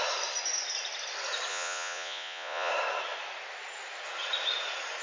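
Outdoor woodland background: a steady rushing hiss that swells twice, with a few faint bird calls.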